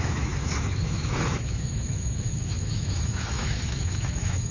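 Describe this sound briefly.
A steady, high-pitched drone of insects, with a few brief soft rustles of nylon tent fabric as it is handled.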